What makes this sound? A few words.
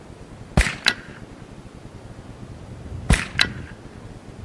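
rifle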